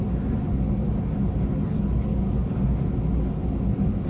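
Steady low hum of background room noise, with no distinct events.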